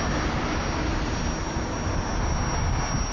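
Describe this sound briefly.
Riding noise from a Gotway MCM4 electric unicycle.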